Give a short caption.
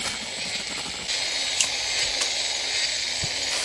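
Dry sticks and leaf litter rustling and snapping in short crackles as they are gathered up by hand, over a steady high hiss of forest background.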